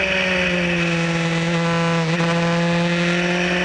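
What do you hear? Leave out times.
Sbarro Spyder race car's engine heard from the open cockpit at speed, its note rising and falling with the throttle.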